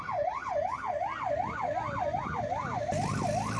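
Fast yelp siren of an escort vehicle with the race caravan, rising and falling about three times a second without a break. About three seconds in, the engine noise of approaching motorcycles and vehicles grows in under it.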